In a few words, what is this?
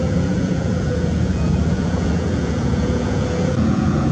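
excavator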